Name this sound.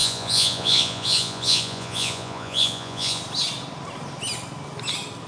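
bird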